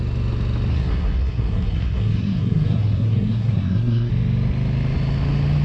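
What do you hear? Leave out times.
Motorcycle engine running steadily while riding, its pitch dipping and rising a few times as the throttle changes.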